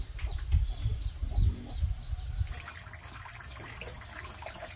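Water running and splashing, coming in about two and a half seconds in as a steady crackly hiss, over a low rumble.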